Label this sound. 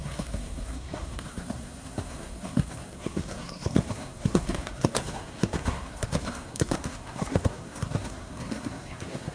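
horse hooves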